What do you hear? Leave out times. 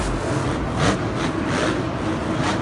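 Grave Digger monster truck's supercharged V8 engine running and revving as the truck drives over dirt and ramps.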